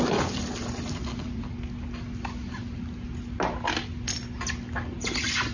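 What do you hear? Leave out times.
Segway Ninebot GoKart Pro electric go-kart on wet pavement.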